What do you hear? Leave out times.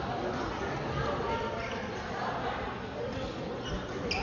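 Badminton play on a wooden sports-hall floor: scattered sharp clicks of racquets striking the shuttlecock, short high squeaks of court shoes and thuds of footfalls, all echoing in the large hall.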